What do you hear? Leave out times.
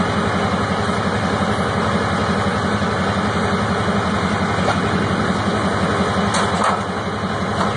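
A vehicle engine idling steadily close by.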